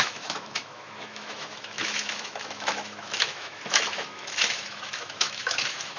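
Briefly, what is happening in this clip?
Rotted deck wood in an old wooden boat cracking and crumbling as it is broken and pulled out by hand, giving irregular small snaps and clicks.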